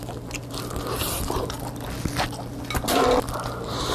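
Close-miked eating of a steamed oyster straight from the shell: chewing and wet mouth sounds with a few sharp clicks, and one louder, brief sound about three seconds in.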